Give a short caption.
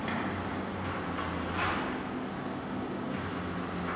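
Excavator engine running steadily while its hydraulic rotating timber grab handles logs, with scattered knocks and clatters of logs striking each other.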